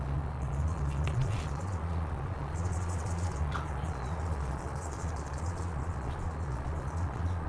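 High-pitched chirping in rapid, evenly pulsed trains over a steady low rumble. There is a light click about three and a half seconds in, likely a wooden xiangqi piece set down on the board.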